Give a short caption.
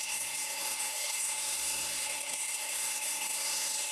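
Scroll saw running at high blade speed, cutting a hole through a sheet-metal dash panel: a steady buzz with a constant hum tone over the hiss of the blade.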